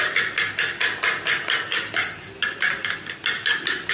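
A metal spoon beating eggs and milk in a ceramic plate, clinking against the china about five or six times a second. There is a short pause a little past halfway, then the beating goes on.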